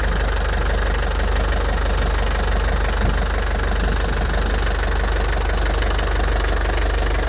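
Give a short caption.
Truck engine idling steadily, heard up close in the open engine bay.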